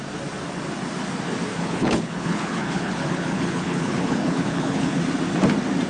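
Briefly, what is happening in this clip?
A steady low mechanical hum that slowly swells and eases, broken by a few sharp knocks.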